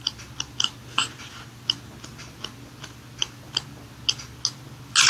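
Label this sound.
book pages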